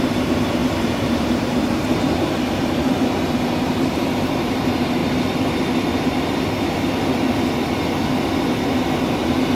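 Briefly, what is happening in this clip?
Steady flight-deck noise of a Boeing 737 on approach: a constant rushing hum of airflow and engines with a steady low tone.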